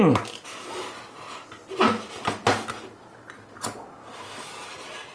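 Ring-pull tin can being opened by hand: three sharp metallic clicks as a finger works under the ring tab and levers it up, then a faint scraping as the lid starts to give.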